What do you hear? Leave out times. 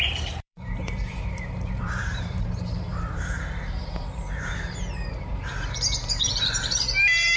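Birds chirping over a low background rumble.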